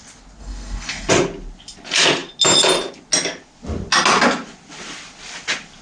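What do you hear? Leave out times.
Spanners and metal parts clinking and clanking at a bicycle's rear axle as the chain tensioners are loosened: a series of separate sharp clanks, a few of them ringing briefly.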